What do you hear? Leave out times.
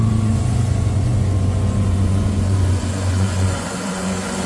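Tour jeep's engine running while the jeep drives along, with wind and road noise.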